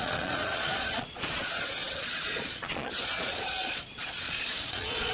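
Loud, noisy mechanical clatter and rasping of demolition work, cut off sharply for a moment three times.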